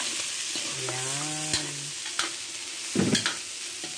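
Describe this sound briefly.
Chayote strips and green beans sizzling in hot oil in a steel wok, a steady high hiss.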